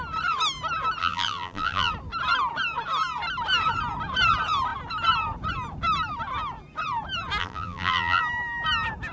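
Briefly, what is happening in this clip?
Dense chorus of a waterbird breeding colony: many short, harsh calls overlapping without a break.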